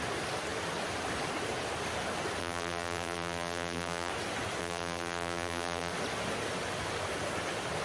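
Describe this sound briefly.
Steady rushing sound of flowing water, even and unbroken throughout.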